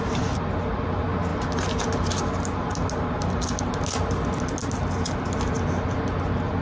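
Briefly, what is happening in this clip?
Scattered light clicks and crinkles of a clear plastic bento container and a small condiment sachet being handled and squeezed, over a steady low hum.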